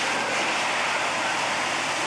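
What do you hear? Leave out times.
Steady, loud rushing of hose streams pouring water onto a burning building.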